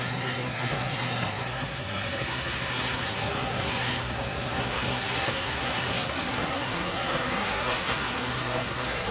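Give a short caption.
Freight train passing close by.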